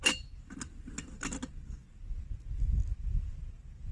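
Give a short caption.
A series of sharp metal clinks and knocks from the lid and tin cup of an antique mess kit being handled on a small spirit stove.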